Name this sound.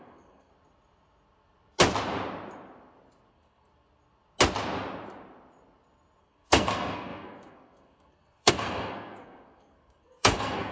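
pistol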